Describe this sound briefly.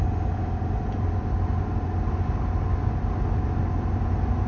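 Car cruising at motorway speed, heard from inside: a steady low rumble of tyres and engine with a faint, even whine on top.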